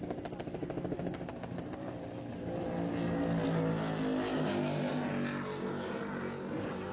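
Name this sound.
powerboat engine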